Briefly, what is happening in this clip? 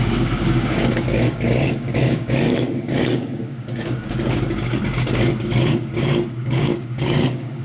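Engine of a custom 1969 Chevrolet Camaro running at low speed as the car is maneuvered onto a car-hauler trailer.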